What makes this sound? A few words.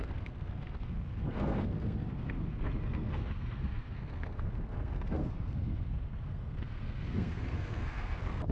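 wind noise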